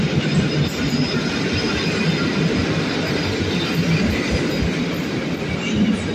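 PKP Intercity passenger coaches rolling past, their wheels rumbling and clicking steadily on the rails, with a faint high wheel squeal.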